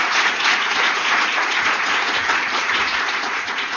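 Audience applauding: many hands clapping in a steady, dense patter that eases a little near the end.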